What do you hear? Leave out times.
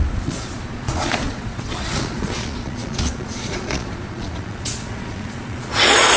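A large cardboard box being handled and turned over on a concrete floor: scattered knocks and thumps.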